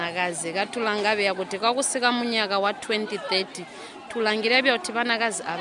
Freedom Square, Binga, Zimbabwe - today is an important day for women....
a statement by Sihle Dlamini of the Ministry of Women Affairs (ChiTonga/ English)
recordings from the first public celebration of International Women’s Day at Binga’s urban centre convened by the Ministry of Women Affairs Zimbabwe